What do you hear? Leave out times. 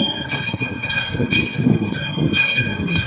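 Level-crossing warning bell ringing in rapid, regular strikes while the crossing is closed.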